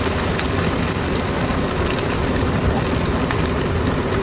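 Freshly added chopped onions sizzling in hot mustard oil in a kadhai: a steady frying hiss scattered with small pops and crackles.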